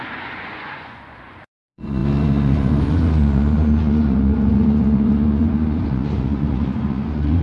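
Outdoor hiss for the first couple of seconds, then after a cut the loud, steady drone of a vehicle's engine heard from inside as it travels, with a deep hum under a steady mid-pitched tone.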